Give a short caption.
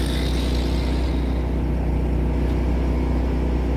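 Rasping, scraping tool work on the steel of a rusty tank seam, over a steady low hum.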